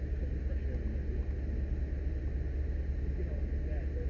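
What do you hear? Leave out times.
Steady, unbroken low engine rumble, with faint indistinct voices and a few faint short chirps over it.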